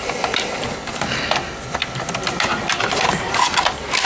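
Plugs and leads being handled at a plastic mains extension lead: a string of irregular sharp clicks and knocks as plugs are pushed into and pulled out of the sockets.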